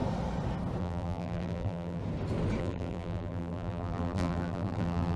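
Vehicle road noise heard from inside a car cabin: a steady low rumble, with a light knock about four and a half seconds in.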